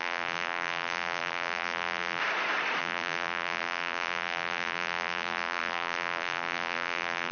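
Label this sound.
applause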